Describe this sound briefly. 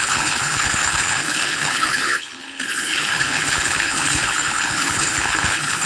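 Angle grinder starting up and cutting into the thin metal outer casing of a water pump's electric motor: a loud, steady high grinding.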